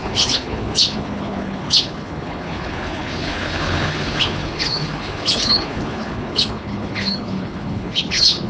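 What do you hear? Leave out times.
Eurasian tree sparrows chirping around a seed dish.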